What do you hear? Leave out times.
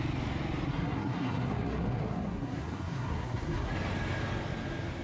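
Steady vehicle engine and road traffic noise.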